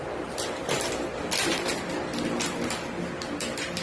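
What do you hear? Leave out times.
Gloved hands mixing seasoned raw chicken pieces in a plastic basin: irregular clicks, squelches and plastic-glove rustles.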